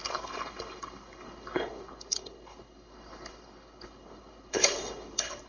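A metal pot and noodle strainer knocking and clinking while anchovy and kelp broth is strained. There are a few light knocks at first, then a louder clatter with a rushing sound about five seconds in and again near the end.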